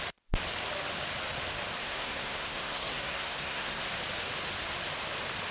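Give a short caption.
Rock-garden waterfall pouring over stacked stones in several small cascades into a pond: a steady rush and splash of falling water.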